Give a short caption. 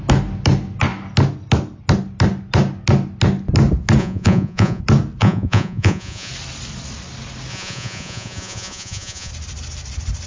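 Kitchen prep on a board.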